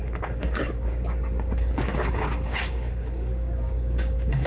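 Small scattered clicks and light rattling of a key ring being worked off the punched hole of a flexible plastic mat, with the plastic sheet rustling; a couple of sharper clicks near the end.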